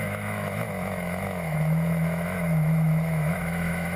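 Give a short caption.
Yamaha YZ250F four-stroke single-cylinder dirt bike engine heard from on board, running steadily at trail speed.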